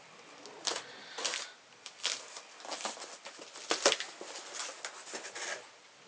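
Packing tape being ripped off a cardboard box and the flaps pulled open: a series of short tearing rips and cardboard scrapes, the sharpest about four seconds in.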